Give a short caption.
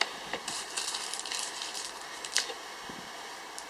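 Light rustling and several sharp clicks of a drinking straw being batted about by a kitten's paw and picked up by hand, over a steady faint hiss.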